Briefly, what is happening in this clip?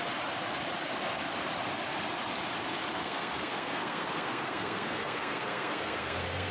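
Rocky stream rushing over boulders in small rapids: a steady, even rush of water.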